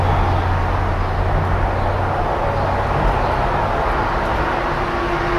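Steady background rumble and hiss, with a low hum in the first half that fades out.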